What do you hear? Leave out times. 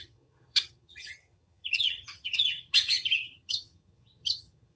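Caged long-tailed shrike (cendet) singing vigorously: rapid runs of short, high, chattering notes in bursts separated by brief pauses.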